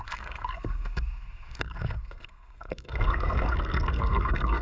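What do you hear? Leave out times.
Rushing stream water and churning bubbles heard underwater, where a current pours into a pool. The rush drops and jumps abruptly several times.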